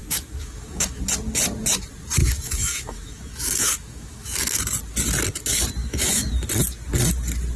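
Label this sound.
nail file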